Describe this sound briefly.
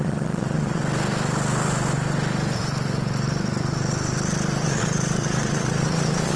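Go-kart engine running hard through a lap, heard from onboard the kart, with a high whine that comes and goes.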